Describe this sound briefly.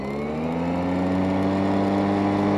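Kobalt 40V Max brushless 20-inch battery mower starting up.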